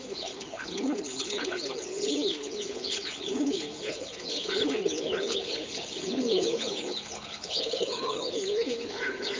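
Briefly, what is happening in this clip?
Domestic pigeons cooing over and over in low, warbling notes, a male's courtship cooing.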